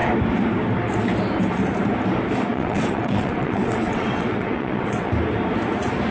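Light handling sounds of a plastic salt jar and its lid being closed and set down: a few scattered small clicks and taps over a steady hiss.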